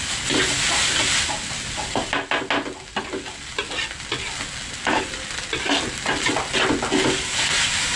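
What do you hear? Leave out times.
Basil fried rice sizzling in a large metal wok while a metal spatula stirs and scrapes it.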